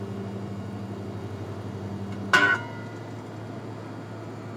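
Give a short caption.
Steady drone of a car cabin at highway speed, engine and road noise.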